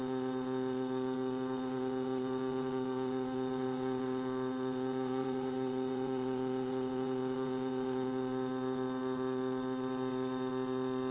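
X-8 FPV flying wing's motor and propeller running at steady throttle, a constant hum at one pitch picked up by the onboard camera, with rushing noise underneath.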